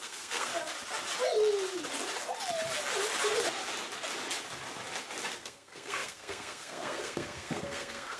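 Latex twisting balloons, a pink 350 and a blue-green 260, squeaking and rubbing against each other as they are twisted together. Wavering squeaks rise and fall in pitch during the first half, and shorter ones come near the end.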